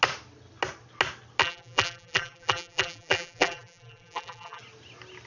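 Hammer nailing old wooden planks together: about a dozen quick, sharp blows at close to three a second, stopping about three and a half seconds in, followed by a few faint light clicks.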